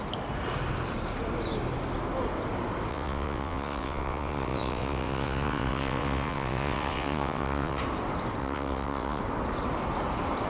Berlin: Vermessungspunkt Maybachufer / Bürknerstraße - Klangvermessung Kreuzkölln ::: 28.04.2011 ::: 09:40
Berlin, Germany, 28 April 2011, 09:40